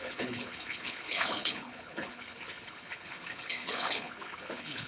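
Metal spatula scraping and knocking against a kadai as chicken and potatoes are stirred and turned, with four sharp scrapes in two pairs, about a second in and near four seconds in. Under it a steady sizzle of the meat cooking in the water it has released, the kosha stage of the curry.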